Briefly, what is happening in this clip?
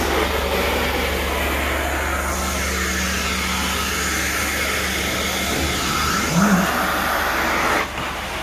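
Hot-water carpet extraction wand spraying and sucking water back up as it is pulled across carpet: a steady hissing rush of spray and vacuum airflow over a low machine hum. The hiss dips out briefly a few times.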